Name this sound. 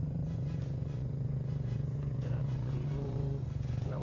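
engine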